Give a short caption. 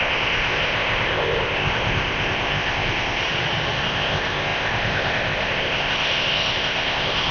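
Airbus A320's twin jet engines running at taxi power.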